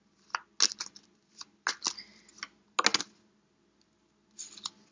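Tarot cards being shuffled by hand: soft, irregular snaps and flicks of card stock, with a quick run of several clicks about three seconds in.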